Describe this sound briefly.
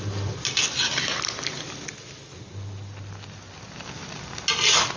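Cassava chunks boiling in seasoned water in a metal pan, the water bubbling, while the cassava cooks down until the water reduces.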